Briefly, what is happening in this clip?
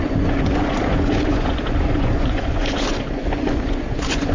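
Commencal Meta TR 29 mountain bike riding down a rocky dirt trail: knobby tyres rumbling over dirt and stones, with wind rushing over the microphone and a steady hum.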